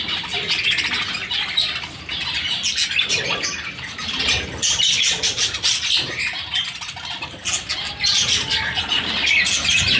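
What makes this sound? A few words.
budgerigar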